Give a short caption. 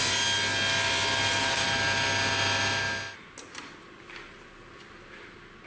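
Table saw running and cutting through plywood and laminate-faced sheet stock, a dense steady cutting noise over the motor's hum.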